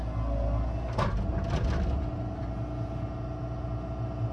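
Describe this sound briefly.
Excavator's diesel engine running steadily under load while digging a ditch.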